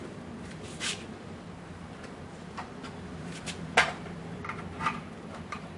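Scattered clicks and knocks from an instant electric water heater unit being hung on its wall screws and handled, about half a dozen in all, the loudest a sharp knock about four seconds in.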